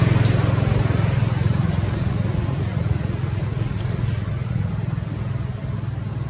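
Low, steady engine rumble of a motor vehicle that slowly fades away. About six seconds in it gives way abruptly to a few steady tones.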